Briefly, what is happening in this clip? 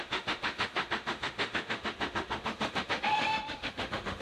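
Steam locomotive getting away.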